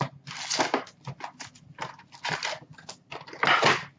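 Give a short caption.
A cardboard hockey card box being opened and its wrapped card packs pulled out and stacked: bursts of crinkling and rustling.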